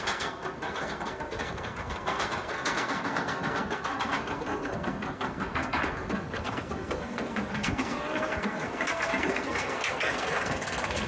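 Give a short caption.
Roller coaster chain lift hill clattering as a floorless coaster train is hauled up the incline: a steady mechanical rattle of rapid clicks.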